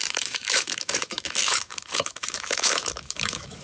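Foil wrapper of a Panini Prizm Draft Picks football card pack being torn open and crinkled by hand: a run of crackling rips, with two louder tears, one about halfway through and one near the end.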